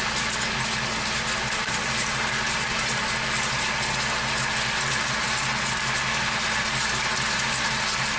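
Beef skewers frying in a pan of bubbling honey-soy marinade: a steady sizzle with many fine crackles and pops as the sauce bubbles over raised heat.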